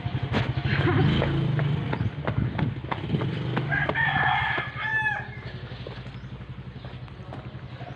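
A rooster crowing once, about three and a half seconds in, over a steady low hum.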